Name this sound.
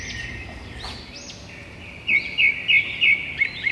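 birds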